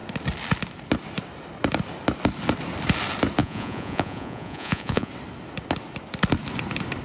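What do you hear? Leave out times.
Fireworks display.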